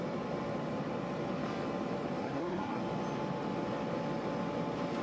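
Ammann 12-tonne road roller's diesel engine running steadily as the roller creeps forward in vibration mode, a continuous even drone with no impacts.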